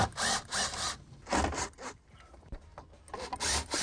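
Cordless power driver spinning out the T20 Torx screws that hold a truck's radio (APIM) module, in several short bursts with brief pauses between.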